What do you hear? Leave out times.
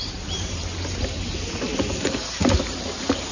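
Small birds calling with many short chirps and whistles over a low steady outdoor rumble.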